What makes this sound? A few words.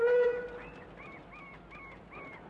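whistle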